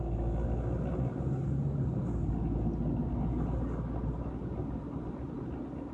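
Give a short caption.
Car engine and low road rumble heard from inside the cabin as the car pulls away from a stop.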